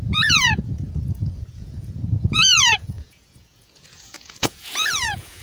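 Young Alexandrine parakeet calling three times, about two and a half seconds apart, each call a short squawk that falls in pitch. A low rumble runs under the first two calls, and a single sharp click comes just before the last.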